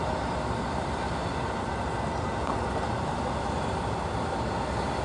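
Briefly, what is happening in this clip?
Steady running engine noise at an even level.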